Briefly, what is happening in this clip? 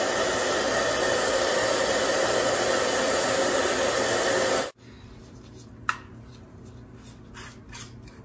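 Rusk W8less hair dryer blowing onto a leather handbag.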